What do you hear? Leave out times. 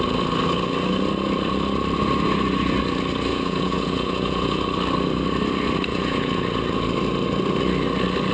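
Go-kart engine running hard, heard on board, its pitch rising and falling again and again as the kart accelerates and lifts through the corners.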